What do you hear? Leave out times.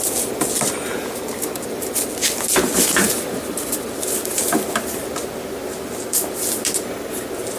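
Kitten playing with a feather toy on a hard floor.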